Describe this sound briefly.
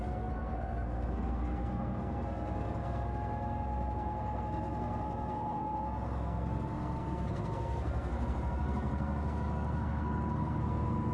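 Class 66 diesel-electric locomotive heard from the cab while hauling a freight train, its two-stroke V12 diesel working harder.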